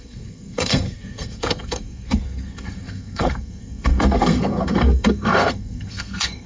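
Plastic clicks, taps and rattles of a clip-on rear-view-mirror phone holder being handled and worked loose from its bracket at a car's mirror: a scattering of short knocks, busiest around four to five seconds in, with a sharp click near the end.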